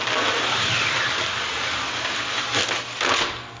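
Clear tape being peeled off the mesh of a screen-printing screen in one long, steady pull, with a louder burst a little past three seconds in.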